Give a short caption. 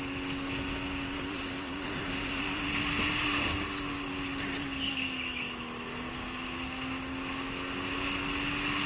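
Electric go-kart's drive motor whining steadily at racing speed, its pitch dipping briefly a few times as the kart slows for corners.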